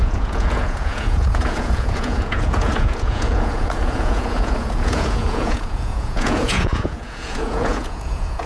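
2021 Polygon Siskiu T7 full-suspension 29er mountain bike riding fast down dirt singletrack: tyres rolling over the dirt under a steady low rumble, with scattered clicks and rattles from the bike over bumps. There is a sharper knock about six and a half seconds in, after which the rumble eases.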